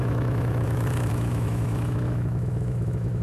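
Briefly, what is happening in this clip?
Snowmobile engine idling steadily.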